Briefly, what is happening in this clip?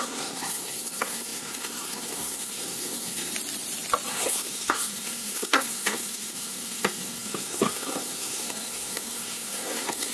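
Diced bell peppers, spring onion and scrambled egg sizzling in a hot non-stick wok as they are stir-fried with wooden chopsticks, with occasional sharp taps of the chopsticks against the pan.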